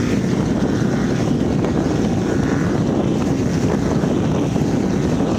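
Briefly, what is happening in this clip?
Offshore racing powerboat running flat out through rough water: a steady engine drone mixed with heavy wind buffeting on the microphone and the rush of spray off the hull.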